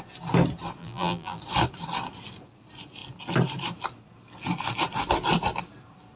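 Cleaver sawing back and forth through the skin of a raw salmon steak on a wooden cutting board, in runs of short rasping strokes, with two sharp knocks of the blade on the board, about half a second in and past the middle.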